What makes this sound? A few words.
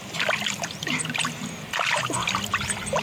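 mud squelching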